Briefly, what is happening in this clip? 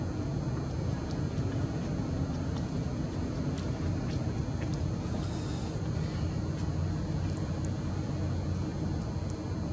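Steady low mechanical hum.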